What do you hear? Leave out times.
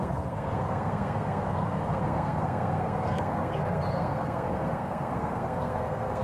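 Steady outdoor background rumble by open water, with faint, short bird calls now and then.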